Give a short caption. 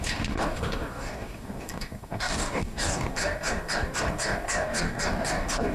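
Small ratchet with a Phillips bit clicking as it backs out the screws of the gas valve coil bracket.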